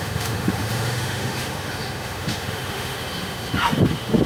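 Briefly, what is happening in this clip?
Motorcycle engines running steadily, with wind and road noise, alongside a rekla bullock cart race.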